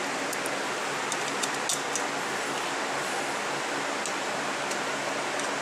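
Steady hiss with a handful of light, sharp clicks, the loudest about two seconds in: a small screwdriver and hands working at a Carter six-screw mechanical fuel pump, pressing the diaphragm in and lining up its screws.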